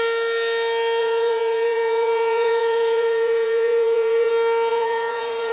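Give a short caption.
ACA P-15 single-horn rotating civil-defense siren sounding one steady tone at full speed. Its loudness swells and fades as the horn turns toward and away.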